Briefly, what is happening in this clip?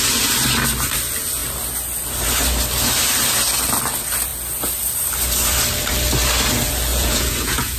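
Sponges being squeezed in a bucket of pine-cleaner suds: wet squelching and the sizzle of popping foam, swelling and fading with each squeeze, with one sharp click late on.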